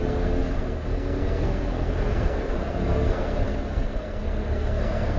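BMW R1200 GSA boxer-twin motorcycle running at low speed, a steady low rumble with faint engine tones above it, among other traffic.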